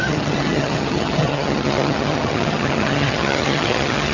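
Ocean surf washing onto a sandy beach, with wind buffeting the microphone in irregular gusts, one stronger gust about one and a half seconds in.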